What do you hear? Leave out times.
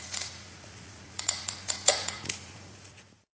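Sharp clicks and light taps of a plastic treat spoon and target stick knocking on a wooden tabletop while a mouse is fed, a dozen or so at uneven intervals, over a steady low hum.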